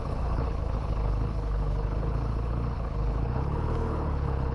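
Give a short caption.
BMW motorcycle's engine running steadily under way, with road and wind noise.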